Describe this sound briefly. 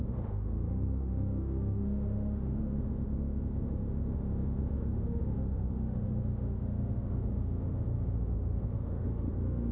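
BMW R1200GS LC Adventure's boxer-twin engine running as the motorcycle is ridden.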